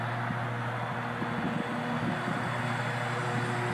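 Steady buzzing hum of a WLToys V911 electric micro RC helicopter's motor and rotor in flight. Brief gusts of wind rumble on the microphone about one and a half to two seconds in.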